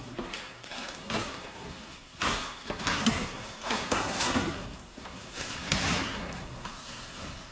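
Large cardboard motorcycle shipping box being cut and pulled open: repeated rasping, scraping swishes of cardboard, with dull thuds as the panels fold back, growing louder about a third of the way in.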